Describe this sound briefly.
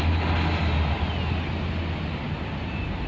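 City transit bus driving past close by and pulling away.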